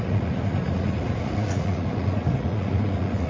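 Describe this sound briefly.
Steady low mechanical hum of background machinery.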